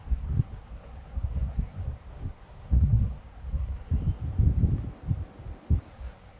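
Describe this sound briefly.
Muffled, irregular low rumbling and thumping on the lecture's microphone feed, with a faint steady hum underneath, during a fault in the audio.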